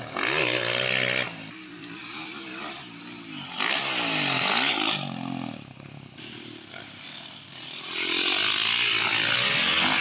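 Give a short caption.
Motocross dirt bike engines revving, their pitch climbing and dropping again and again as the riders open and close the throttle through the gears. The sound swells loud in several stretches and dies back between them.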